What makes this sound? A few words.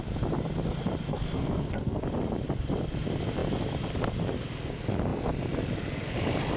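motorcycle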